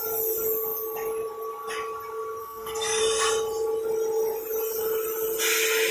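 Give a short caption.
A paper pulp egg tray forming machine running, with a steady high-pitched whine throughout.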